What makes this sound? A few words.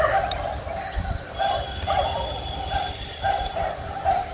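dog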